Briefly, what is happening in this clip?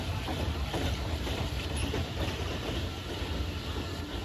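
Steel family roller coaster train running along its track, a steady rumble of wheels on rails with some clatter.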